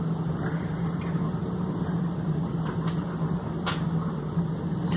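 A steady low hum, with a few faint short knocks and rustles as a framed painting is handled.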